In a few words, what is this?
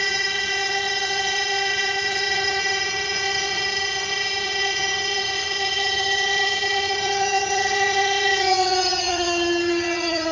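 siren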